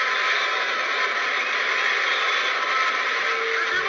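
Steady, even background noise with no speech in it, strongest in the middle and upper range and without pitch or rhythm.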